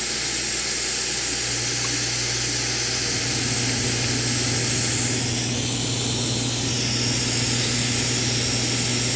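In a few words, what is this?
hiss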